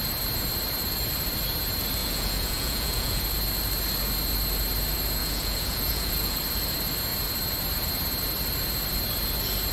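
Steady hiss with thin, high-pitched steady whines over it, unchanging throughout: background noise picked up by the stream's microphone.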